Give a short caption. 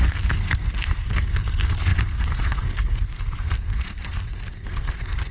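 Wind buffeting the microphone in a steady low rumble while riding along a gravel trail, with the tyres crunching and crackling over the gravel.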